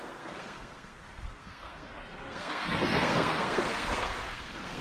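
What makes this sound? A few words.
waves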